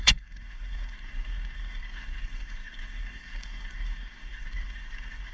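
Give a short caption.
Dirt bike ridden along a loose-dirt forest trail, heard from an on-board camera: heavy wind and riding rumble on the microphone over a faint, steady engine drone.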